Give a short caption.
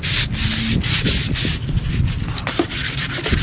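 220-grit sandpaper rubbed by hand up and down a wooden walking stick, a rapid rasping of many short strokes, pausing briefly a couple of times.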